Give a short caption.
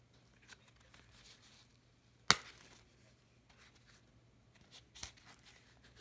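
Hands handling a nylon double magazine pouch: scattered rustling and scraping of the fabric with sharp clicks from its snap fasteners.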